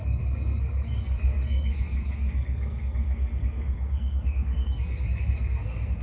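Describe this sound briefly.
Northern cardinal singing.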